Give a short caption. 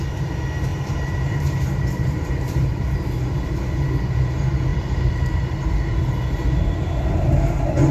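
Dubai Metro Green Line train running along the track, heard from inside the cabin.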